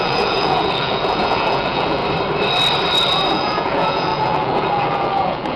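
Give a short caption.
Passenger coaches of a train running through the station without stopping: a loud, steady rush of wheels on rails with a thin high squeal from the wheels and scattered clicks.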